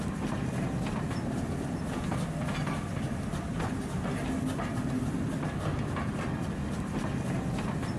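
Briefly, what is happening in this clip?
Passenger train passing close by.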